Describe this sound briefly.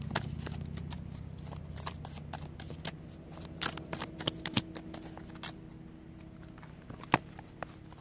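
Tarot cards with a velvety finish being shuffled by hand: many irregular soft clicks and flicks of card on card.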